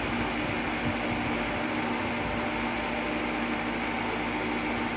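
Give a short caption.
Crawler-mounted auger drilling rig running steadily as it raises its spiral auger out of the hole: an even mechanical hum with a few low held tones.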